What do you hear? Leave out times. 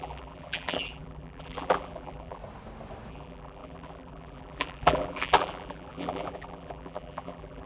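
A skateboard's wooden deck popping and clattering on concrete.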